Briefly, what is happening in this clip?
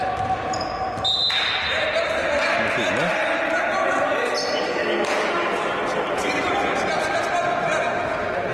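Basketball game in a large gym: a ball bouncing on the hardwood court among players' voices calling out, all echoing through the hall.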